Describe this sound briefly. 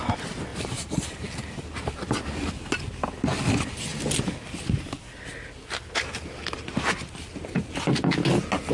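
Handling noise inside a car: scattered small clicks, knocks and rustles as blankets, a bottle and other things are moved about, with some soft murmured speech.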